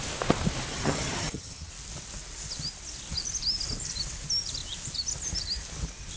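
Footsteps on loose slate stones for about a second and a half, then a songbird giving a quick run of short chirps and twitters.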